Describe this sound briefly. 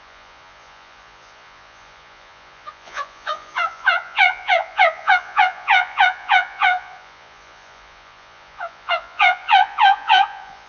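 Turkey yelping: two runs of rapid yelps, each note falling in pitch.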